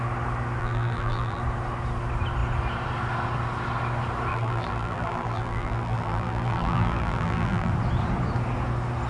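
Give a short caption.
Backyard ambience: scattered short bird chirps over a steady low hum.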